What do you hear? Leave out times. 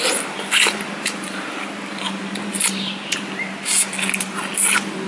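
A person eating with bare hands: chewing with wet smacks and sharp clicks of the mouth and of food being pulled apart, irregular throughout.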